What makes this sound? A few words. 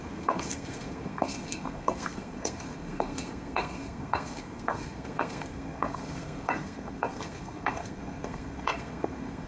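crockery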